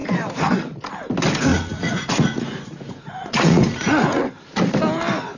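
A violent scuffle: a man and a teenage boy yelling and grunting, with thuds and crashes as a kitchen chair is shoved and banged about.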